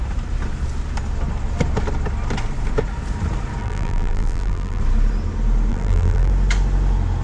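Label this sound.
car engine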